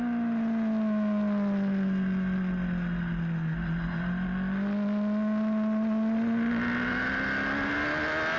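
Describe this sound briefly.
Race motorcycle's engine heard onboard at speed. Its pitch sinks slowly, climbs again, and drops sharply for a moment a few times as gears change. Wind rushes past the bike in stretches.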